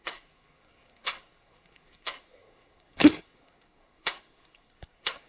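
A clock ticking about once a second, with one tick near the middle louder than the rest.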